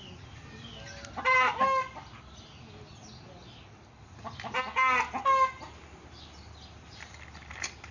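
Animal calls in three short bursts, each a quick run of several pitched notes, spaced a few seconds apart.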